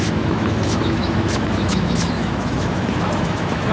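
Tennis balls being struck and bouncing on a hard court: a few short, sharp pops at irregular intervals, with faint voices low in the background.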